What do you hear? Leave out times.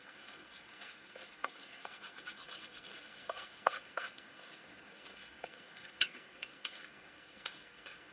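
Scrambled eggs being stirred and scraped in a small electric nonstick pan with chopsticks and a spatula: quick scraping and light clinks of utensils on the pan and bowl.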